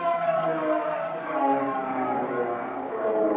Sound effects > Other mechanisms, engines, machines
Ominous air raid siren created using VSTs and effects: a long note of a few brass and wind instruments made in Mixcraft and then heavily edited with effects in Goldwave and Audacity
air, horror, ominous, raid, siren